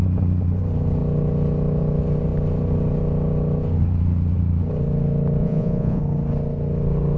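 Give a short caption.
Yamaha R7's parallel-twin engine running through a TOCE full-system exhaust.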